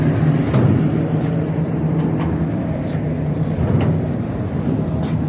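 A steady low hum with scattered short clicks and knocks, the clicks coming more often near the end.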